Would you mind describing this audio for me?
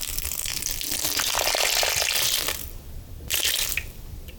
Sound effects > Objects / House appliances
Watering Can Pouring 2
Water pouring from a plastic watering can. Recorded with Rode NTG5.
water, liquid, pour, pouring, foley